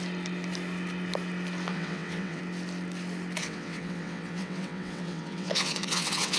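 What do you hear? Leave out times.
Hands working a damp mix of boiled millet and dry groundbait in a plastic bucket, with a plastic groundbait bag crinkling.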